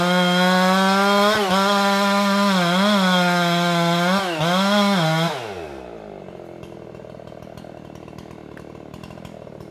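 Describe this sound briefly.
Husqvarna 375 XP two-stroke chainsaw with a 28-inch bar cutting spruce at full throttle, its pitch dipping under load.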